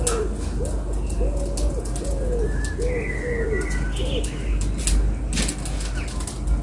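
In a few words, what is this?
pigeon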